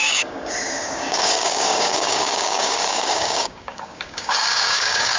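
Metalwork on steel in quick succession: a power tool with a steady high whine, then a couple of seconds of rough crackling typical of arc welding, a sudden short gap about three and a half seconds in, then a steady tool noise again.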